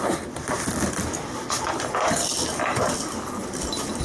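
Wooden toy blocks clacking and clattering together as they are handled and dropped, in irregular sharp knocks.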